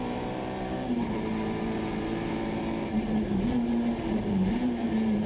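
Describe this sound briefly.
Peugeot 205 1.3 Group A race car's four-cylinder engine, heard from inside the cabin, running hard at high revs under load.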